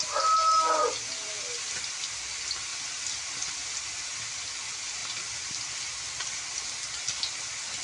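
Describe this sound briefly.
Stir-frying in a wok: bean sprouts and noodles sizzle steadily, with occasional clinks and scrapes of a metal spatula on the pan.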